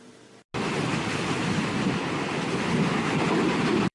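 A steady rushing noise, like surf, starts about three-quarters of a second in, swells slightly, and cuts off abruptly at the end.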